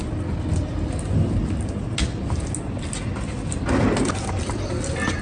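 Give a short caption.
Hands rubbing a wet masala paste onto raw fish steaks in a stainless steel plate.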